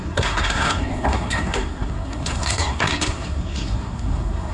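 Plastic toy dishes and cutlery clattering against each other and the plastic toy-kitchen box as they are handled and taken out: irregular light clicks and knocks.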